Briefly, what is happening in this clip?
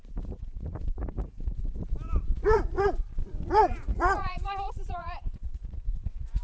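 A ridden horse moving over rough ground: irregular hoofbeats and jolting thumps under heavy wind and handling rumble on the camera's microphone.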